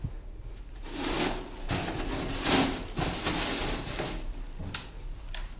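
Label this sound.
rustling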